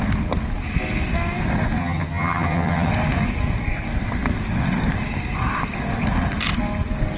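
Sea kayak being paddled on choppy water: paddle strokes and water splashing and lapping against the hull, over a steady low wind rumble on the microphone, with a few light clicks.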